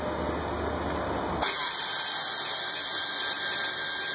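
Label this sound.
air ratchet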